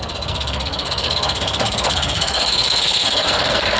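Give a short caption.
Live-steam garden-railway locomotive hissing steam with a fast, even beat.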